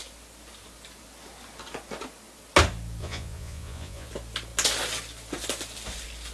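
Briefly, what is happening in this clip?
Sealed trading-card boxes and packs being handled and unwrapped: scattered light taps and clicks of cardboard.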